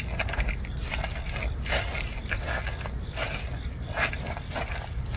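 A cat eating from a plastic bowl of cat food, with irregular short crunches, mixed with a spoon stirring and scraping the food in the bowl.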